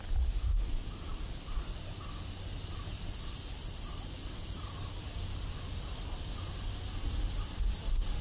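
Steady high-pitched insect chorus in summer vegetation, with a faint run of soft repeated notes in the first half and a few low bumps on the microphone near the start and toward the end.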